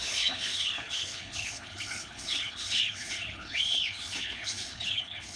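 Budgerigar chicks in a nest box calling: short, raspy chirps repeated several times a second, with one call rising and falling about three and a half seconds in.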